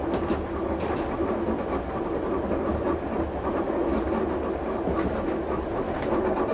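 Hankai Tramway Mo161-type tram in motion, heard from on board: the steady hum of its nose-suspended traction motors and gearing under the running noise, with short clacks of the wheels over rail joints.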